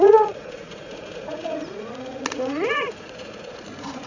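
Spotted hyenas giggling and squealing in a squabble over a carcass. There is one loud arched call just after the start, then a run of calls rising in pitch in the second half. The laugh-like calls are a sign of stress, aggression and competition.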